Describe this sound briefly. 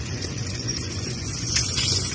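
Breaded chicken croquettes deep-frying in a pan of hot oil: a steady sizzle, with a few light clicks.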